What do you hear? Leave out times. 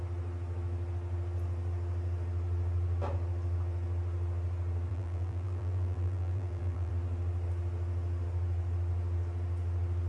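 A steady low hum throughout, with a few faint water drips and small plops in a filled bathtub scattered through it.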